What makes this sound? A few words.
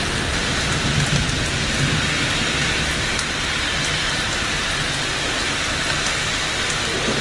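thunderstorm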